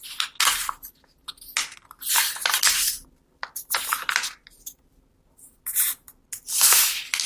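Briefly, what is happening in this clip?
Origami paper being folded and creased by hand: irregular rustles, crinkles and scrapes as fingers press and run along the folds, with pauses between.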